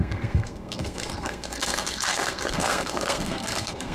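Foil wrapper of a Topps Chrome baseball card pack crinkling in the hands as it is opened, in quick crackly bursts that start about a second in and are loudest past the middle.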